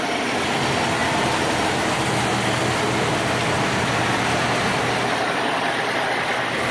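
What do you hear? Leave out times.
Lionel O-gauge electric model trains running on three-rail track, including a postwar Santa Fe F-3 diesel pulling aluminum passenger cars. The motors and the wheels on the rails make a steady hum and rumble that does not change much.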